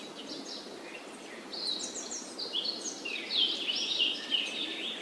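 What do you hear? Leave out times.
Birds singing.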